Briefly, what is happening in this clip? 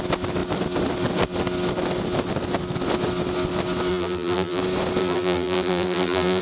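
Boat's outboard motor running steadily at cruising speed, a constant hum under the rush of water along the hull, with wind noise on the microphone.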